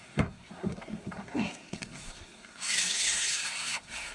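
Spinning reel's drag giving line in a hissing buzz for about a second as a hooked fish pulls against the bent rod. There is a sharp knock about half a second in.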